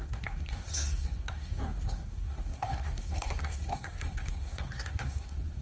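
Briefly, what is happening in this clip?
Dog chewing and gnawing a raw meaty bone: irregular crunches and clicks of teeth on bone, coming and going with short pauses.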